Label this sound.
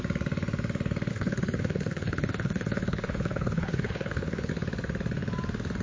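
engine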